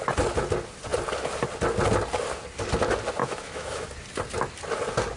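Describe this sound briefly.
Hands pressing and patting breadcrumbs onto raw chicken drumsticks on a metal tray: crumbs rustling and pattering, with irregular soft taps.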